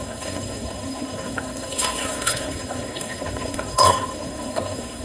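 Water poured from a tumbler into a pressure cooker of dal and rice, with one sharp, ringing metal clink about four seconds in.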